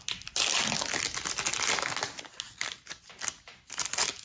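A Topps Chrome baseball card pack's wrapper being torn open and crinkled by hand: a dense crackle for about two seconds, starting just under half a second in, then scattered crinkles and ticks.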